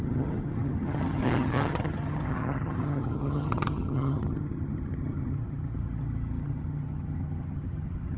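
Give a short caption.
Off-road engine of a quad bike or motorbike running under way.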